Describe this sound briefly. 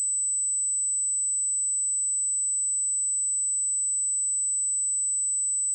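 A pure 8 kHz sine-wave test tone at 0 dB, one steady high-pitched tone held unchanged at a very loud level.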